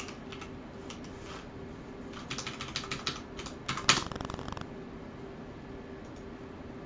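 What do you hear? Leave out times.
Scattered keystrokes and clicks on a computer keyboard.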